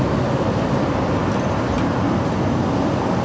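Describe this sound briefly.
Steady road traffic noise: cars and trucks passing by.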